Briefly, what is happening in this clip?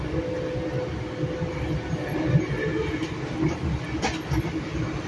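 Steady running rumble of wheels on rails, heard from inside a Metrolink passenger car moving at speed.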